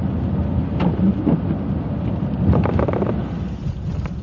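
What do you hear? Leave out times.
Car driving on a rain-wet road.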